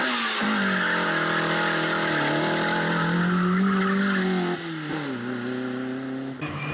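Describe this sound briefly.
Lada rally cars' four-cylinder engines revving hard, one car after another, the pitch climbing and dropping again and again as they lift off and accelerate through a tight slalom. Tyres scrub and skid under the sideways driving.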